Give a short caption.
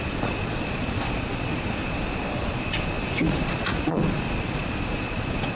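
Cordless drill driving screws through a plywood triangle gusset into a wooden post.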